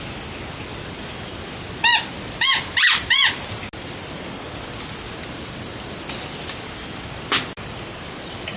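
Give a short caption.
An animal calling in a run of about ten short, loud pitched notes.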